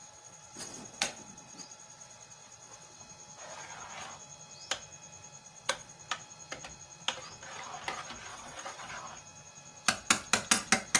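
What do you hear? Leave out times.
A utensil knocking and scraping against a dish as boiled vermicelli are put into it.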